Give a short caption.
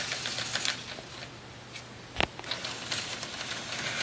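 Model train running on its track: faint, rapid clicking and rattling of the wheels over a low steady hum.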